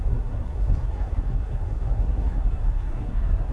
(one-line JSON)
{"title": "Dunkerque Port Ouest - DK Port Ouest", "date": "2009-04-15 23:08:00", "description": "Dunkerque Port Ouest. Docks, unloading cargo ships. Zoom H2.", "latitude": "51.02", "longitude": "2.17", "altitude": "2", "timezone": "Europe/Berlin"}